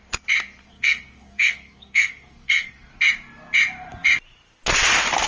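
A short, sharp animal call repeated evenly about twice a second, with a single click about half a second in. Near the end the calling stops and a sudden loud bang follows, fading away over about a second.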